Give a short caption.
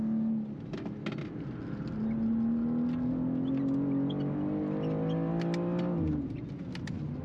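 Cabin sound of a G87 BMW M2's twin-turbo inline-six under load on track.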